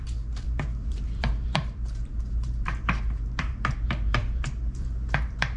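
Wooden spoon stirring diced raw fish and red onion in lime juice in a plastic bowl: irregular clicks and knocks of the spoon against the bowl, a few a second, over a steady low hum.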